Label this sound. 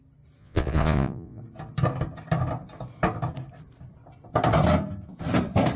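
knocks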